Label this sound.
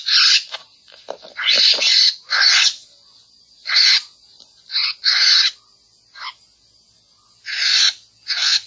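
laughingthrush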